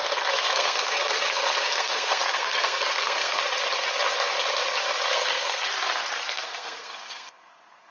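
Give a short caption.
Chicken, onion and beaten egg in a soy and mirin broth sizzling and bubbling steadily in a frying pan on the hob.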